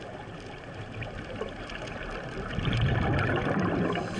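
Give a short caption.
Scuba regulator breathing underwater.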